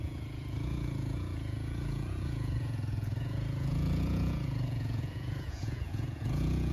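Small motorcycle engine running, its pitch rising and falling several times as the throttle is opened and eased off.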